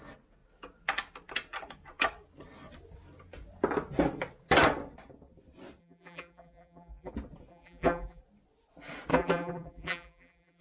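Clicks, scrapes and knocks of hand-working a Stihl chainsaw on a wooden workbench: the bar nuts being tightened down and a plastic scabbard slipped over the bar, with a few louder knocks about halfway through.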